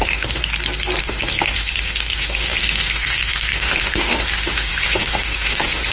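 Chopped onions sizzling in hot oil in a frying pan, a steady crackle of small pops, with a couple of sharp knocks, one just after the start and one about four seconds in.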